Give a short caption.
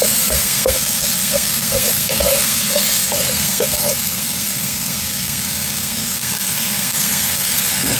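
Shaved beef sizzling in an electric skillet while a wooden spatula stirs it.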